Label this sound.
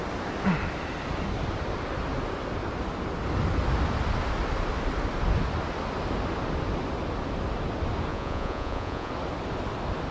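ocean surf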